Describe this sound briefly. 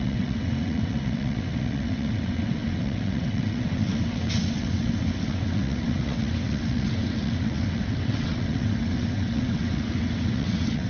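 Fire engine's diesel engine running steadily at one constant pitch, a loud unbroken drone.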